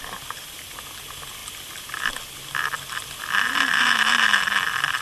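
Muffled water rush and hiss picked up by an underwater camera towed on a trolling line, swelling louder in the second half.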